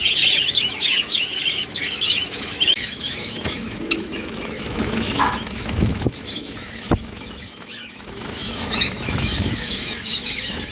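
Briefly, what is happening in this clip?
A flock of caged Java sparrows chirping with many short, overlapping calls and fluttering their wings as they flit about the wire-mesh cage.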